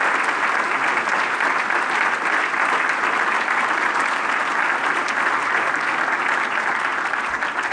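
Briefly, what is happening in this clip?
Audience applauding: dense, steady clapping from many hands, holding at an even level throughout.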